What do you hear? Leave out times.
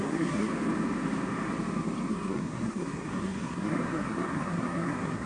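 Soundtrack of a short experimental documentary film played over a lecture hall's speakers.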